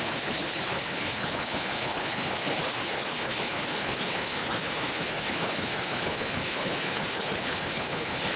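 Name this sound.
steam locomotive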